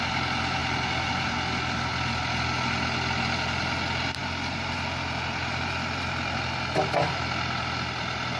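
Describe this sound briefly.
Diesel engine of a loaded Dongfeng log truck running steadily as the truck creeps forward over rough ground.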